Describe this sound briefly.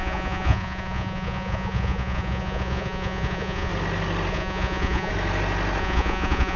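John Deere 4066R compact tractor's diesel engine idling steadily, with a couple of light knocks.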